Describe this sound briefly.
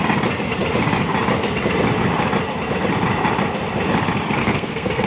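Indian Railways passenger train passing close by at speed.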